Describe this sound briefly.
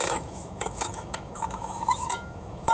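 Aluminium mess tin being opened: light clicks and scrapes as its pan-lid is worked off.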